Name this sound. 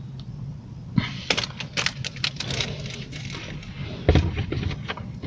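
plastic packaging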